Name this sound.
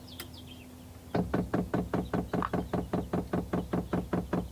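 fuel pump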